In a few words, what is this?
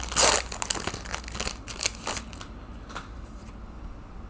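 foil wrapper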